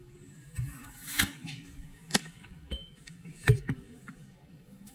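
Metal spoon clinking against a glass jar as chunky quince jam is spooned in: a series of light, separate clinks and knocks, the loudest a little before the end.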